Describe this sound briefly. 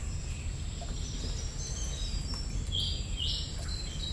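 Night insect chorus: a steady high-pitched buzz of crickets and other insects.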